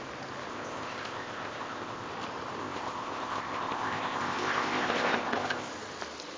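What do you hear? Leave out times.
Outdoor harbourside street ambience.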